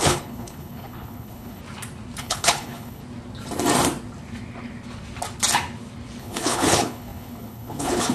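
Udon noodles being slurped in short noisy bursts, about six of them with brief pauses between.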